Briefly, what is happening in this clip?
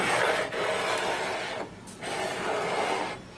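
Glassware and a ceramic bowl being set down and slid on a kitchen countertop: a few sharp clicks and knocks.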